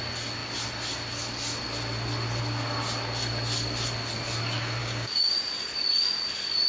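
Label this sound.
insects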